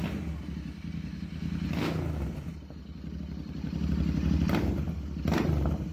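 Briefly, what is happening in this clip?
Royal Enfield Continental GT 650's 648 cc parallel-twin engine idling steadily through an SC-Project slip-on muffler.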